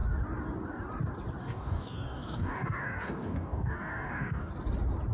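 A crow cawing twice, two harsh calls about a second apart, with a few soft low thuds.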